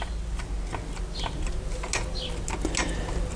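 Sharp, irregular metallic clicks and taps from a bicycle rim brake's arm and brake shoe being handled and pressed against the wheel rim during adjustment.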